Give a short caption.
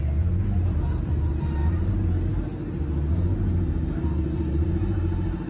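Loud, bass-heavy drone from a concert PA system, its low end pulsing unevenly throughout, with crowd chatter underneath.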